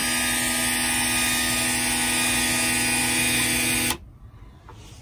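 Add-A-Motor coop door opener's electric gear motor running with a steady whine as it winds its fishing line to raise the coop door. It cuts off suddenly about four seconds in, when its rotating cam tab trips the limit switch at the top of the door's travel.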